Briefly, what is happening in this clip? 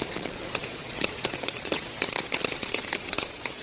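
Heavy rain falling steadily.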